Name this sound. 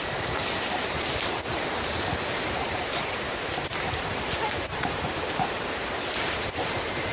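bird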